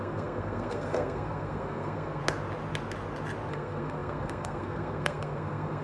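A few light clicks and taps from a small plastic toy plate being handled and set down, over a steady low hum.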